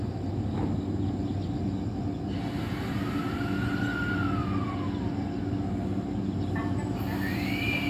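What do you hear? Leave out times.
JR East E131-series electric train at a station platform, giving a steady electrical hum.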